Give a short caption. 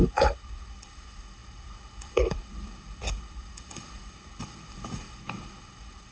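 Sharp clicks and knocks from a computer mouse and keyboard.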